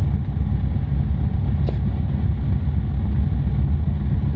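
Wind buffeting the camera's microphone: a loud, steady low rumble with no clear pitch.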